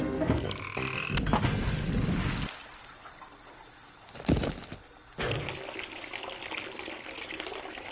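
Water beads tipped from a plastic tub into a stainless steel sink, with one sharp loud clatter about four and a half seconds in; from about five and a half seconds a tap runs steadily into the sink.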